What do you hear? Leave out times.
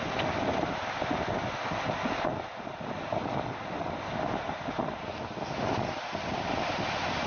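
Small surf washing steadily over a rocky black-sand shore, an even rush of water.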